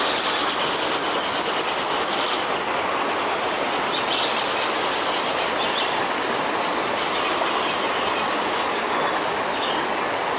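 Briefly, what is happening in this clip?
Steady outdoor riverbank ambience with an even background hiss.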